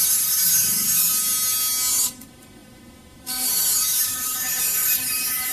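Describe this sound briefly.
Philips Sonicare electric toothbrush's magnetic oscillator drive running bare out of its handle.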